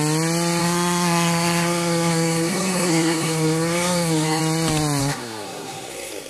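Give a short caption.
Stihl MS 382 two-stroke chainsaw running slower.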